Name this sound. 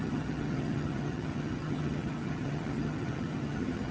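machine hum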